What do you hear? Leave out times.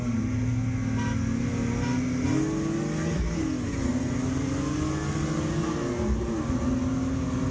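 BMW E36 straight-six engines running, heard from inside one of the cars.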